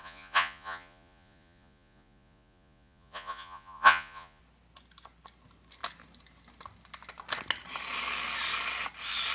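AA batteries clicking and knocking into the plastic battery compartment of a 1999 Furby, a handful of sharp clicks with the loudest about halfway through. About seven and a half seconds in, the Furby's motor and gearbox start a steady whir as the toy powers up.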